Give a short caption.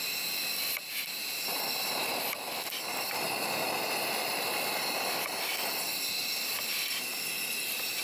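A knife slicing baby potatoes on a wooden cutting board, giving a few sharp clicks as the blade meets the board, over a steady rushing background noise with high ringing tones.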